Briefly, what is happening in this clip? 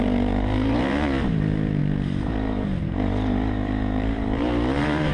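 Honda CRF250R's single-cylinder four-stroke engine revving up and down over and over as the bike is ridden hard along a dirt trail, heard up close from the rider's helmet.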